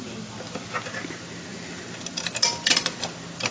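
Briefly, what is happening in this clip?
Light clicks and taps of metal parts being handled at a pneumatic rivet tool's offset nose assembly.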